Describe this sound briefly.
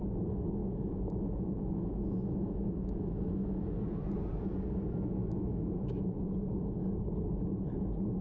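Steady low rumble of wind and road vibration on a bicycle-mounted camera during a road-bike climb, with scattered sharp ticks.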